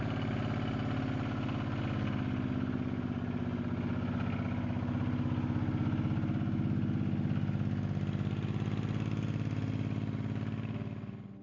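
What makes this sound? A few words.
truck engine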